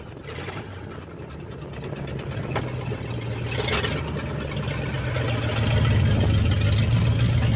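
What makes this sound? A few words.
truck engine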